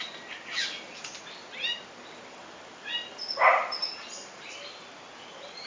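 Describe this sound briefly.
Several birds calling: a scattered mix of short chirps and thin whistles.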